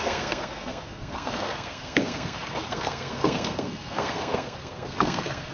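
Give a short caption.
Small lake waves lapping and washing onto a sandy shore, one soft surge after another at uneven intervals.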